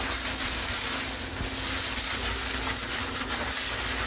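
Gloved hands scrubbing neutralizing shampoo lather through wet hair: soft, irregular wet rubbing and squishing, over a steady low hum.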